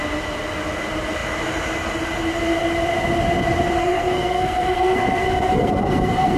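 Southern multiple-unit passenger train pulling away and gathering speed, with a whine that rises steadily in pitch. Near the end, louder knocking and clatter of its wheels over the track.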